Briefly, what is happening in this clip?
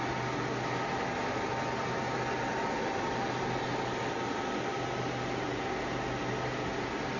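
Steady whirring hum of running fans, with a few faint steady tones in it.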